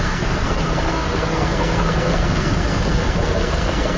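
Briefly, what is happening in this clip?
Steady city street noise: a continuous hiss with a low traffic hum beneath it.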